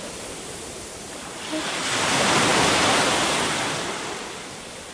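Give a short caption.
Small waves washing up a sandy beach.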